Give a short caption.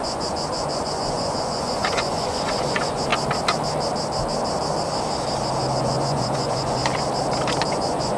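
Outdoor insect chorus: a fast, steady, high trill that runs on without a break, over a low steady hum, with a few faint ticks here and there.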